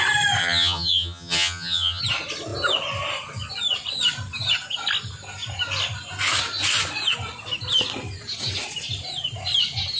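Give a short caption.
Backyard chickens calling.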